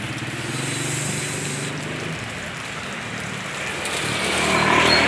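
Motorcycle engine running steadily while riding, with rushing wind noise over it that swells about three and a half seconds in.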